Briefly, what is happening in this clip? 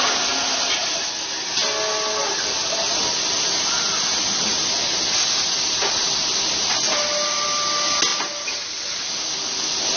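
Robotic car-body assembly cell running: a loud, steady hiss with faint short whining tones from the industrial robots.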